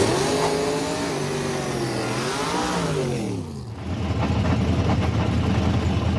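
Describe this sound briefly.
Supercharged race car engine revving in short rising-and-falling bursts.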